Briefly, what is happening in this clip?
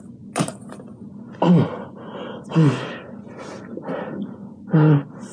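A person's wordless groans while lying on the floor: three short ones.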